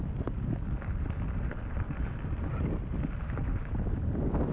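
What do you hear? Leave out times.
Mountain bike riding fast over a gravel road: a steady rumble of tyres on gravel, with the bike and its handlebar map board rattling over the stones and wind buffeting the microphone.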